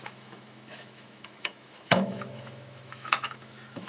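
Plastic clamps being released and taken off a cello's edge after the seam glue has set. There are scattered small clicks, and a sharp snap about two seconds in sets the hollow cello body ringing with a low hum that lasts about two seconds and cuts off near the end.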